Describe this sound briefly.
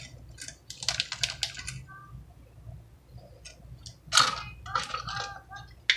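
Light clicks and short crinkly rustles of plastic toy-kit packaging being handled and snipped with scissors.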